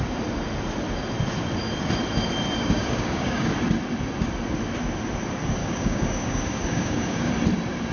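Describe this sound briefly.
ÖBB Nightjet sleeping and couchette coaches rolling slowly past along a platform: steady wheel-on-rail rumble with clicks as the wheels cross rail joints and faint high wheel squeals now and then.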